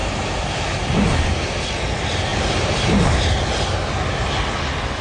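Jet aircraft engines running: a steady rumble and hiss that slowly falls away.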